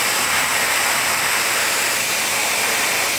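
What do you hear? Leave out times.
Airbrush spraying transparent black paint: a steady hiss of compressed air.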